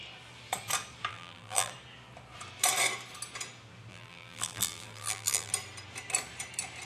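Sharp, irregular metallic clicks and clinks of hand tools against a steel clutch-spring bench tool as its bracket and threaded rod are worked loose from an ATV secondary clutch, coming faster in the second half. A faint steady low hum runs underneath.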